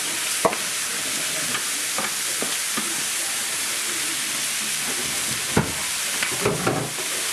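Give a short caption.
Chicken thighs frying skin side down in a hot pan, their fat rendering with a steady sizzle and some grease spatter, broken now and then by sharp clicks of metal tongs against the pan.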